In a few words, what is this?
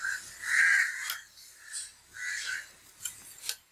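crow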